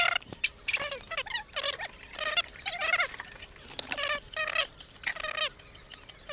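An animal's short, high-pitched calls, repeated about a dozen times at roughly two a second, several dropping in pitch at the end.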